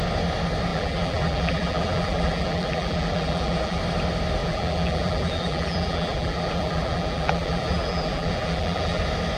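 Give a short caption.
Finger Lakes Railway diesel-electric locomotives idling, a steady low engine drone with a constant hum.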